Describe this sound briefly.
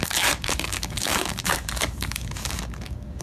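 A Panini Prizm trading-card pack's foil wrapper being torn open and crinkled by hand.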